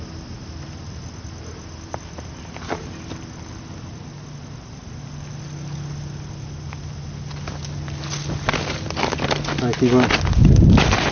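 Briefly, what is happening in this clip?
Footsteps and rustling over brush and gravel, with clicks and knocks from handling the camera.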